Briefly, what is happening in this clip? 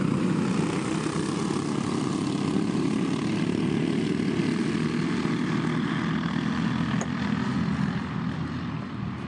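A pack of dirt-oval racing karts with box-stock clone engines, small single-cylinder four-strokes, running together at race speed. The engine noise is continuous, swelling and fading as the pack goes round the oval.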